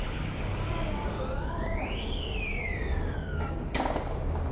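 A single siren-like wail that rises steeply in pitch for about a second, then falls more slowly, followed by a sharp knock about four seconds in.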